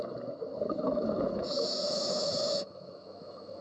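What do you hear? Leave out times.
Scuba breathing underwater: surges of exhaled bubbles gurgling and rumbling past the microphone.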